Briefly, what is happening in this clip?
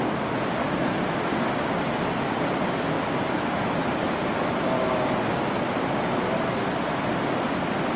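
Whitewater rapids rushing steadily: fast river water churning over rocks.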